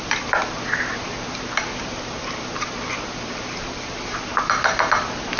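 A spatula ticking against a small stainless steel saucepan while stirring melted butter: a few faint scattered clicks, then a quick run of about six clicks near the end.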